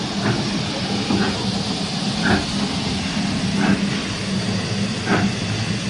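Standing steam tank locomotive hissing steadily, with a steady low hum beneath and a few irregular knocks.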